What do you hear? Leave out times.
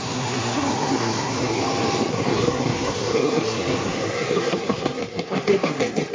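WDP4 diesel-electric locomotive.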